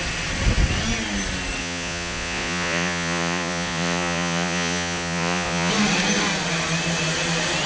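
Homebrew quadcopter's electric motors and propellers buzzing in flight, the pitch wavering up and down as the motor speeds change to hold and steer it.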